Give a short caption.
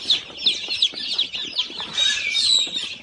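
A crowd of newly hatched chicks peeping nonstop: many short, high, falling peeps overlapping one another.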